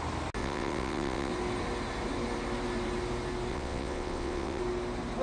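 Northern Ireland Railways diesel multiple unit standing at the platform, its engine and on-board equipment giving a steady hum, with a brief dropout in the sound about half a second in.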